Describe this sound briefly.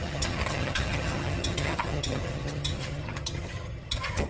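Raw pork bones tossed in a wet marinade in an aluminium pot with wooden chopsticks and a hand: a steady run of clacks and knocks of bone and chopsticks against the pot, with wet squishing.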